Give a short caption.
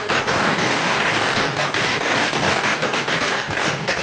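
A string of firecrackers going off in a continuous rapid crackle of bangs.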